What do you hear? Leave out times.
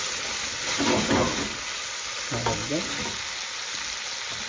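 Hot water hitting a hot pan of frying tomato paste and spices.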